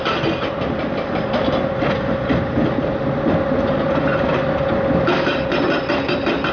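Crawler excavator at work: its diesel engine runs steadily under a constant whine, with a fast metallic clatter that eases in the middle and picks up again about five seconds in.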